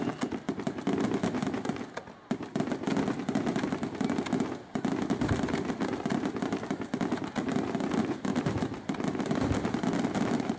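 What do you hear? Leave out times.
Aerial fireworks display in a dense barrage.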